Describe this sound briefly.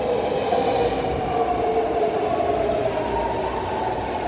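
BART train pulling into a station platform and braking to a stop.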